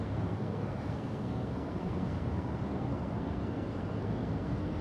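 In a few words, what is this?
background noise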